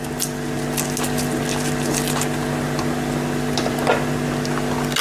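Sliced onion dropped by hand onto salad leaves in a plastic bowl: faint scattered taps and rustles over a steady low hum. There is a quick cluster of louder clicks about four and a half seconds in.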